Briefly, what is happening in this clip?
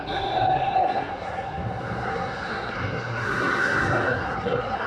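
Indoor basketball game sounds echoing in a large gym: a ball dribbling on the hardwood court, short squeaks of sneakers, and players' and spectators' voices and shouts.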